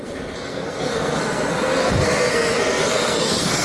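Traxxas RC monster truck driving on gravel, its motor whining up and down in pitch, with one low thump about two seconds in.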